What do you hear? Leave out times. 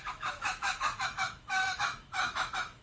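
Male green junglefowl calling. After a brief cut-out, a quick run of short notes speeds along.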